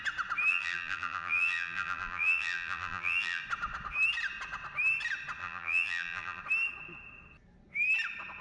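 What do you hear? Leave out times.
Grey francolin (teetar) calling.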